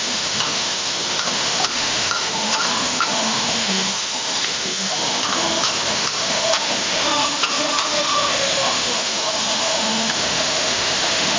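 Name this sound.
stir-frying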